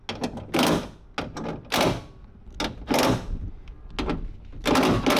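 Cordless impact driver hammering in a string of short bursts, about one a second, as it runs down the 10 mm bolts holding a window regulator to the door panel.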